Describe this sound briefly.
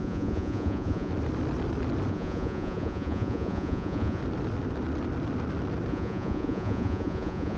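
Motorcycle cruising steadily down a highway: a constant engine note, mixed with wind rushing hard over the action camera's microphone.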